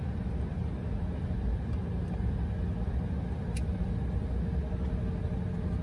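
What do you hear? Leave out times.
Airliner's engines and airframe heard inside the passenger cabin while taxiing.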